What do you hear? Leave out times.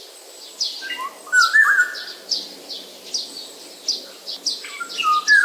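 Black-naped orioles singing fluting whistled phrases.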